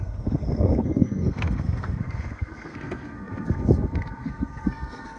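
Model jet turbine whining with its pitch slowly falling, heard over gusty low rumbling noise that swells about half a second in and again about three and a half seconds in.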